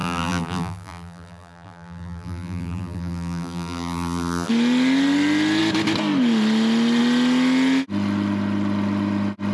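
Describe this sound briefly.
Honda Gold Wing motorcycle engine pulling hard through the gears.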